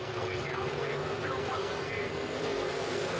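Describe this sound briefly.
A pack of IMCA Modified dirt-track race cars racing, their V8 engines running at full throttle together, with many short rises and falls in pitch as the cars accelerate and lift through the corners and pass by.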